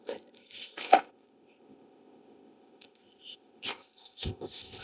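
A single sharp knock as a plastic bottle of liquid glue is set down on the table about a second in. Near the end comes soft rustling and rubbing as hands press and smooth a glued cardstock panel flat, with a few dull thumps against the tabletop.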